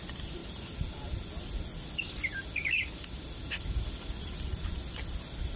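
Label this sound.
insects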